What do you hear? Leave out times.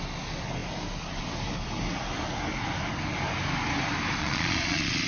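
A motor vehicle drawing near along the wet street.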